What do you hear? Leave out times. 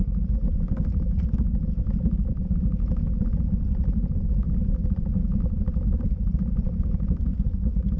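Bicycle riding over cobblestones: a loud, constant rumble and rattle as the tyres and frame jolt on the stones.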